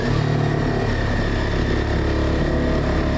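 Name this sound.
power tool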